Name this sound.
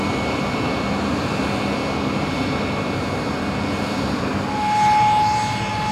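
jet engine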